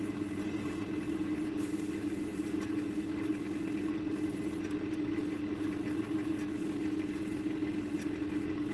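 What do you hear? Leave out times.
Scattered clicks and light scraping of workshop handling.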